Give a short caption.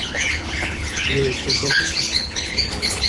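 Many caged small parrots, budgerigars and lovebirds, chirping at once: a dense run of short, overlapping high chirps.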